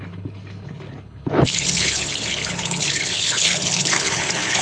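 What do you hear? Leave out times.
Water pouring over raw chicken in a steel bowl, with clinks and handling knocks as the chicken is washed.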